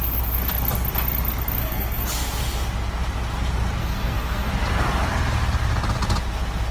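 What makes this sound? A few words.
dump truck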